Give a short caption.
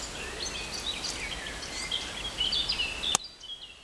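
Steady outdoor wind hiss.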